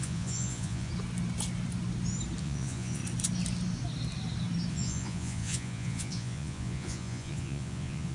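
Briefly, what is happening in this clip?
Savannah monitor lizard chewing a hornworm, soft irregular clicks from its jaws, over a steady low hum. A few brief high chirps sound now and then.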